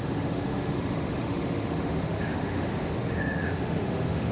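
Steady low drone of a boat's engine on the river, with an even rushing noise over it. Two faint short high chirps sound near the middle.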